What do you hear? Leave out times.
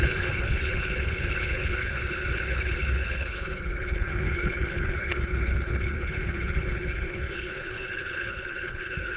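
Drift trike rolling fast downhill on asphalt.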